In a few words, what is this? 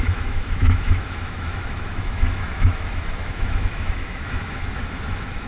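wind noise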